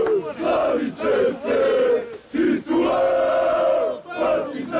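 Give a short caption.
A group of men chanting loudly in unison, football-supporter style, in short repeated sung phrases with brief breaks between them.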